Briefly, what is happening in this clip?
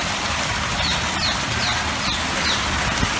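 Water sheeting down a grooved stone waterfall wall and foaming fountain jets splashing into the pool: a steady rushing, splattering hiss.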